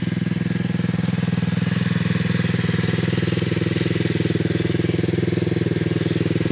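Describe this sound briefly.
125cc ATV's single-cylinder engine idling steadily.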